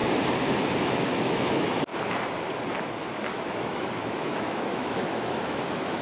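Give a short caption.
Sea surf washing onto the shore, a steady dense rush of breaking waves.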